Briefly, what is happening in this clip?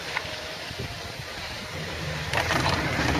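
Chairlift running.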